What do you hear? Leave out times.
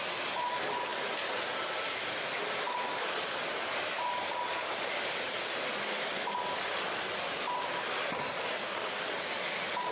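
Radio-controlled cars running on an indoor track: a loud, steady hissing noise of motors and tyres.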